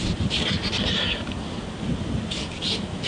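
A chef's knife slicing through a tomato on a wooden cutting board: soft slicing strokes, then a sharp knock of the blade on the board near the end, followed by a smaller tap.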